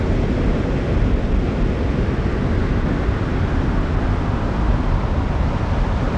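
Wind buffeting the microphone outdoors: a steady, low rumbling noise, with no other distinct sound.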